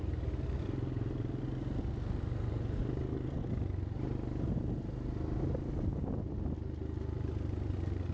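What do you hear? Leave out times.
ATV engine running steadily at trail speed, heard from on board, with a continuous low drone.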